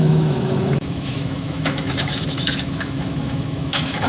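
Light scattered clicks and taps of plastic and wire parts being handled as a pedestal fan is taken apart, its blade and wire grille knocking together, with a sharper click near the end.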